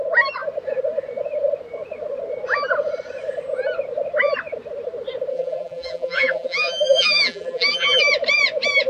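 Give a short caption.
Black grouse lek: the continuous rolling, bubbling call of displaying black grouse cocks, with a couple of short hisses as the cocks challenge each other.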